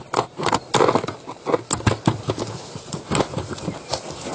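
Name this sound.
handling noise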